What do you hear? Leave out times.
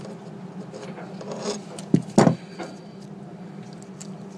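Small metal clinks and taps of hand tools and a valve spring compressor working against an Atomic 4 marine engine's valve gear.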